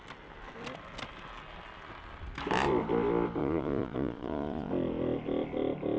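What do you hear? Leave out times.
Bump start of a Kawasaki 60cc two-stroke motocross bike that had stood for over ten years.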